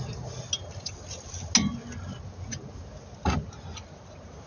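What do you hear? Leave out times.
Metal hand tools clicking and clinking against a car's front disc-brake caliper and pad hardware during a brake pad change.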